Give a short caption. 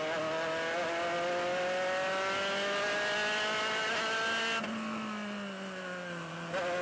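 Spec Racer Ford's four-cylinder engine heard from the cockpit at racing speed.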